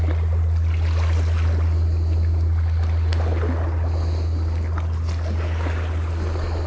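A steady low drone, like an engine running at an even speed, with a few light clicks over it.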